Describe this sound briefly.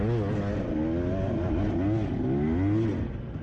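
2017 Husqvarna TE 250 two-stroke enduro motorcycle engine revving hard under load on a steep rocky climb, its pitch rising and falling constantly with the throttle.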